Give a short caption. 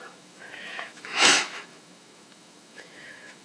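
Soft breaths and sniffs.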